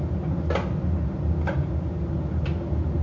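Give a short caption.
AEG AbsoluteCare heat pump tumble dryer running in its drying phase: a steady low hum, with irregular light clicks and taps as the load tumbles in the drum.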